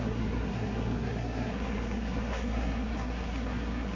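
A steady low mechanical drone, like an engine running at an even speed.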